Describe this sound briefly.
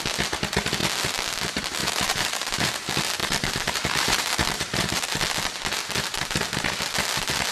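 Fireworks firing.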